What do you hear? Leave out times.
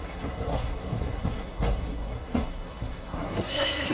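Passenger train running on the rails: a steady low rumble with wheels clicking over rail joints.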